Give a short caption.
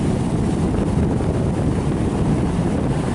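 Storm surf: rough sea with large waves breaking and churning onto the shore in a steady, heavy rush, mixed with wind buffeting the microphone.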